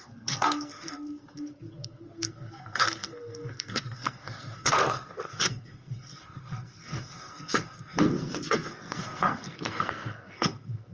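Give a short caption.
Irregular light knocks and clicks, a few of them sharp, over a faint steady high-pitched tone.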